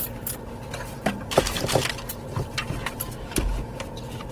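Plastic wiring plugs and cables handled at the back of a car radio unit, making irregular light clicks and rattles as the connectors are worked loose.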